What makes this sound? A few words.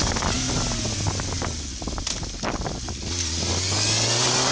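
motorcycle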